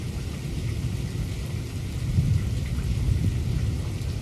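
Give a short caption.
Steady rain in a thunderstorm.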